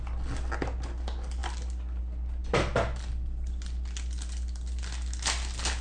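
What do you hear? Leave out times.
Foil trading-card pack wrapper crinkling as it is handled and torn open, in several short rustling bursts.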